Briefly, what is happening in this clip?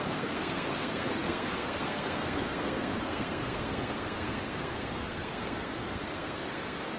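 Wind blowing through forest trees.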